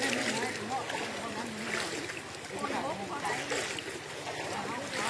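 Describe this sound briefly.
Several voices talking in the background over the wash of people wading through knee-deep floodwater, with wind on the microphone.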